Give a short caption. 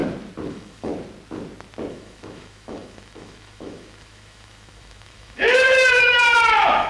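Many soldiers' boots tramping and shuffling on a hall floor as they form up, settling into separate footfalls.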